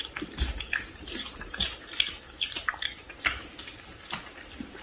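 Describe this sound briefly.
Long-haired Chihuahua chewing and crunching a piece of cucumber: faint, irregular crunches and clicks of its teeth on the cucumber.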